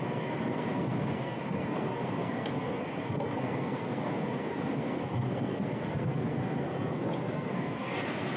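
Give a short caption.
Slow tow over a dirt track: steady running noise from the towing motorcycle ahead and the electric scooter's tyres on gravel.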